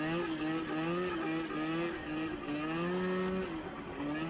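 Polaris 488 two-stroke twin engine in a custom racing lawnmower, revving up and dropping back several times as the throttle is worked on and off.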